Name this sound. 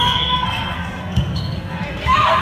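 volleyball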